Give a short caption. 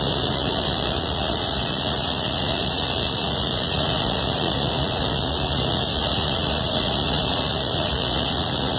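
Iwata Supernova spray gun laying clear coat, a steady hiss of atomising air with no breaks, over the rush of the spray booth's airflow.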